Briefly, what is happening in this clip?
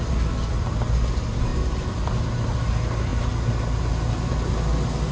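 A motor vehicle's engine and drive running steadily: a constant low rumble with a faint hiss above it.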